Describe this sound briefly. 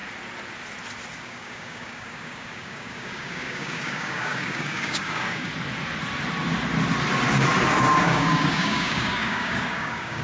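A car passing on a nearby road.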